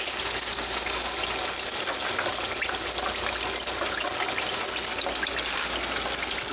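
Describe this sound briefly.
Breaded chicken wings deep-frying in hot oil in a pan: a steady sizzle with scattered small crackles.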